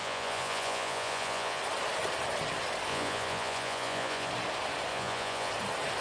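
Steady sizzling hiss from seasoned turkey, onions and pepper cooking in their own juices in a steel pot on an electric stove, with no water added yet.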